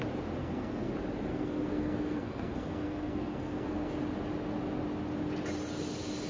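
Large square industrial ventilation fans, about 1.2 m across and set into the factory wall, running: a steady rushing drone with a constant hum. A short hiss sounds about five seconds in.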